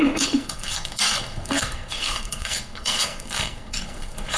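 Metal wire potato masher pressing and scraping through mashed potatoes in a stainless steel pot: a run of irregular squeaky clacks and scrapes, two or three a second, the loudest about a second in.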